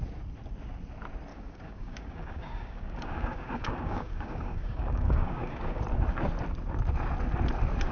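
Mountain bike descending a dirt trail: wind buffeting the microphone and knobby tyres running over dirt and loose stones, with scattered sharp clicks and rattles from the bike. The tyre hiss grows louder about two and a half seconds in.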